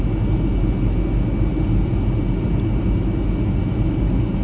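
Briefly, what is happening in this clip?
Jet airliner cabin noise on descent: a steady low rumble of engines and rushing air, with a faint steady high whine above it.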